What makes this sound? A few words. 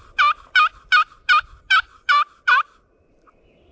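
turkey call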